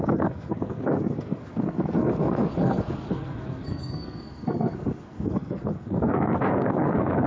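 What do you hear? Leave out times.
Wind buffeting the microphone of a phone filming from a moving bicycle, coming in irregular gusts that swell and fade.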